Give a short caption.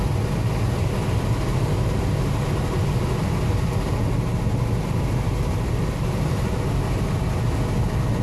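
Helicopter engine and rotor heard from inside the cabin in steady cruising flight: a loud, even drone, heaviest in the low range, with a few thin steady tones above it.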